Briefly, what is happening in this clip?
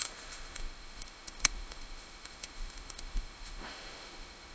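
Bushcraft knife cutting a notch into a green wooden stick: a scattering of small clicks and scrapes as the blade bites and chips of wood are carved out.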